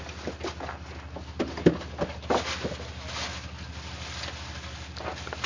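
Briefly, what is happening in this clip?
Plastic bag and cardboard box rustling as chicken scraps are tipped out onto a concrete slab, with scattered knocks and clatters.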